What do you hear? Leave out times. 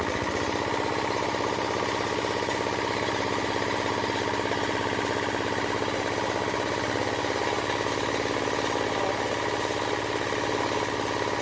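Small engine driving a water pump, running steadily at an even pitch.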